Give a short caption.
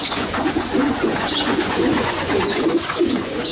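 A flock of racing pigeons cooing continuously.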